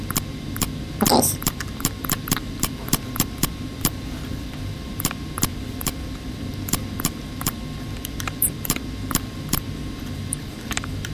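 Computer mouse clicking, irregular single clicks about two or three a second with a short pause near the middle, over a faint steady low hum.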